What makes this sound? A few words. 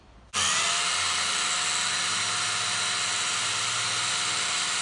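belt sander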